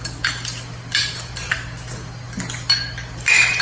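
Metal spoons clinking against small ceramic bowls: a few light, separate taps with a short ring, the loudest about three and a half seconds in.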